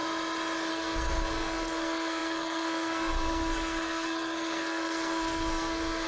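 Electric heat gun running steadily, its motor humming at one pitch under the hiss of the blown hot air, as it heats a high-density polyethylene sheet to soften it for bending. A few short low rumbles come through about one, three and five and a half seconds in.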